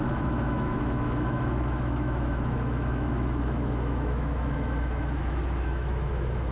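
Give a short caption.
U650 tractor's four-cylinder diesel engine running steadily under way, heard from inside the cab.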